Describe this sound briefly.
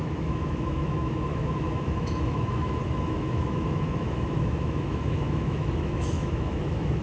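Sydney Trains Waratah double-deck electric train rolling slowly past along the platform: a steady low rumble with a faint, even whine.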